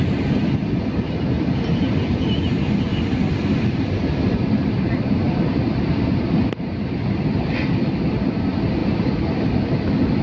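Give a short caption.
Steady jet airliner cabin noise.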